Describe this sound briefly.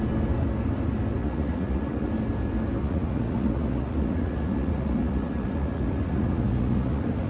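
Steady running noise inside a Kintetsu 30000 series Vista Car limited express train: a constant low hum and rumble under a hiss.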